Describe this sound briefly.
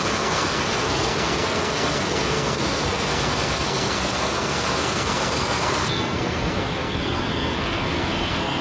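Heavy rain falling on a flooded road, a steady hiss.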